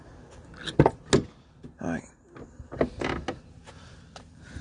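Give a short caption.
Scattered clicks, knocks and rustling from handling things in and around a car.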